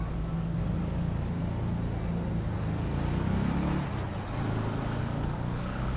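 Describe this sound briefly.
Road traffic with a motor vehicle's engine humming close by.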